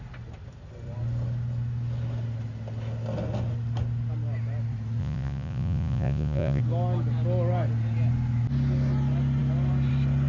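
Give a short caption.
Jeep Wrangler Rubicon's engine running under load as it crawls over rocks, its note stepping up and down with the throttle.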